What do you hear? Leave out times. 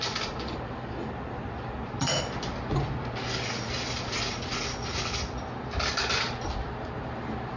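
A cat landing from a jump onto a wooden tabletop.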